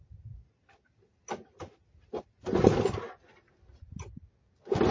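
Knocks and clicks from handling a ride-on lawnmower's red plastic body shell, with two longer, louder clatters about three and five seconds in.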